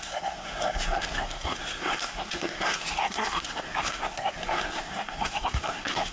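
Dog panting steadily as it walks, close to the microphone, with paws crunching on dry leaves and twigs.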